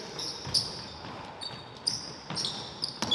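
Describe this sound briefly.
Indoor basketball game sounds: a basketball bouncing on the hardwood court in repeated sharp knocks, with short high-pitched sneaker squeaks and players' voices calling out.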